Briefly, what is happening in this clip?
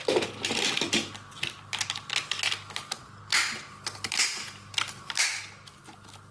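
Plastic biscuit wrapper crinkling loudly as it is opened and handled.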